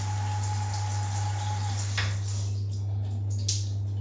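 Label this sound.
shower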